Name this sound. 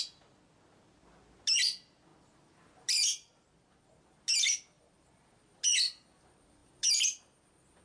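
lovebird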